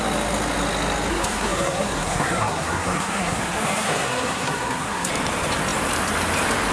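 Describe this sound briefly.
A passenger train passes over a road level crossing, running and rumbling.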